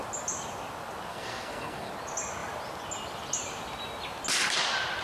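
A single shot from a .22 calibre Gamo Magnum break-barrel air rifle, one sharp crack about two-thirds of the way through. Small birds chirp briefly now and then.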